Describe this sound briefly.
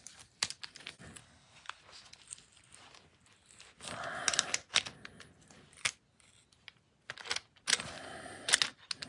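Hand assembly of an AN10 hose end: irregular metal clicks, clinks and scraping from wrenches and the black aluminium fitting, with gloved hands rustling against the braided hose.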